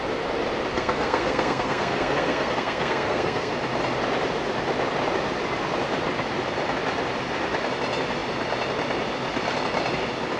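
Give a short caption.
Long freight train of container flatcars rolling past, wheels clattering steadily over the rail joints.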